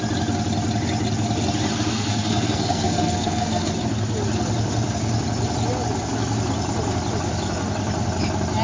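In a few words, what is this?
car engine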